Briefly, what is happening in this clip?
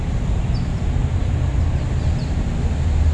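Outdoor ambience: a steady low engine hum from a distant vehicle, with a few faint, short, high bird chirps.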